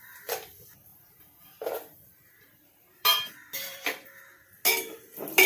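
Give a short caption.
Metal clinks and taps on a stainless-steel pot as dry nuts are tipped in from a small steel bowl and stirred with a spatula.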